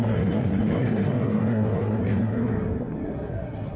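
Kyotei racing boats' two-stroke outboard engines running in a steady drone, fading out; the engine note drops away about two and a half seconds in, leaving a fainter hiss.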